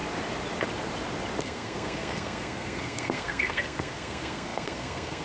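Footsteps on a rocky dirt trail, heard as scattered sharp clicks and scuffs over a steady hiss. A short bird call comes about two and a half seconds in: one brief flat whistle followed by a few quick chirps.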